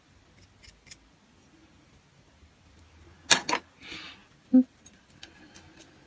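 Sculpting tools handled at the workbench. A few faint clicks of a wooden tool working the clay come first. About three and a half seconds in there are two sharp clacks close together, then a brief rustle, and a second later a single dull knock.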